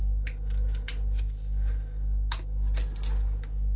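Silicone mould being flexed and peeled off a cast plaster figure: scattered small clicks and crackles, with a short rustle near the middle, over a steady low hum.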